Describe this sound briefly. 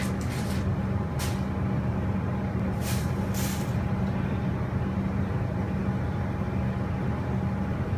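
Steady low hum and hiss from a stovetop heating a pot of water under a stainless steel bowl.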